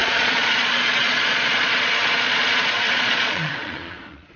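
Countertop blender running steadily while blending a fruit milkshake, then switched off about three and a half seconds in, its motor winding down with a falling hum. A single click near the end.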